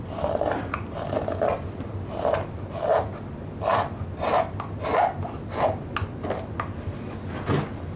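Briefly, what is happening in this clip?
Knife cutting into a raw birch kuksa.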